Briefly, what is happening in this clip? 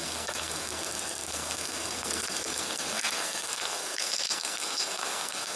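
Wood campfire crackling: a soft steady hiss with scattered sharp pops at irregular intervals.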